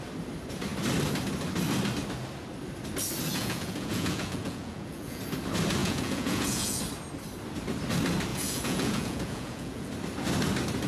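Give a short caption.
Freight train of enclosed autorack cars rolling past close by.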